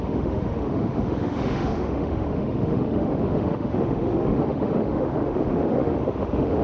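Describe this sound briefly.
Motorcycle being ridden along a rough road, its engine running steadily under a loud rush of wind and road noise.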